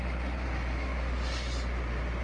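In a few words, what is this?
truck engine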